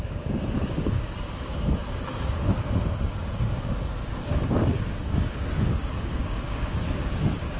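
Wind buffeting the camera microphone over the rumble of a mountain bike's tyres rolling on asphalt, with irregular gusts and bumps.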